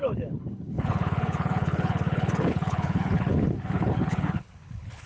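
An engine running with a fast, even beat, starting abruptly about a second in and cutting off suddenly about four and a half seconds in, with a voice over it.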